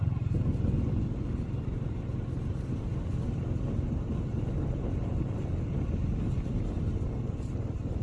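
Engine and road noise of a moving motor vehicle, heard from on board as a steady low rumble that eases slightly after about a second and a half.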